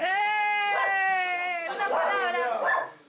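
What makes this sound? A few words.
cry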